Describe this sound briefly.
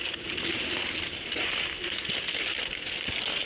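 Footsteps and dog paws crunching and scraping on a loose, stony trail, with irregular small clicks and crackles and general rustle from walking with the dogs.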